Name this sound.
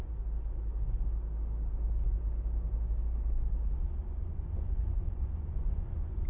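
car interior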